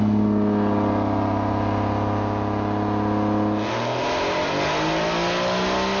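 Single-turbo Dodge Cummins inline-six diesel running on a chassis dyno through a long plastic pipe strapped to its exhaust. It holds a steady pitch at first, then about three and a half seconds in it goes into a pull with revs climbing and a loud rush of turbo and exhaust noise, which cuts off sharply near the end.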